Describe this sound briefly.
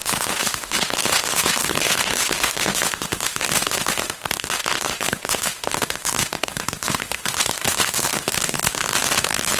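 Ground firework fountain spraying sparks with dense, rapid crackling.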